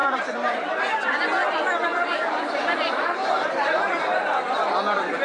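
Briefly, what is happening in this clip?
Several people talking over one another, a continuous babble of overlapping voices.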